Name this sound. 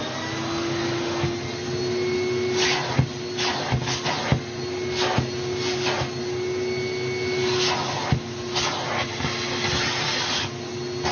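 vacuum cleaner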